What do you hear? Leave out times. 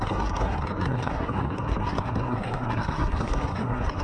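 Racing kart engine running hard and continuously, its pitch rising and falling gently as speed changes.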